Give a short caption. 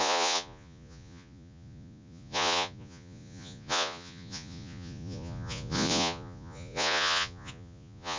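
Plastic Lego bricks being pulled apart and handled.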